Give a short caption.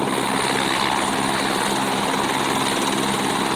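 Single-engine turbine helicopter of the AS350 Écureuil type running on the ground with its main rotor turning: a steady high turbine whine over the drone of engine and rotor, unbroken throughout.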